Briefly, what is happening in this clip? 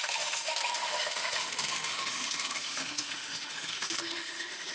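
Water pouring into an orange plastic water bottle, its pitch rising steadily as the bottle fills.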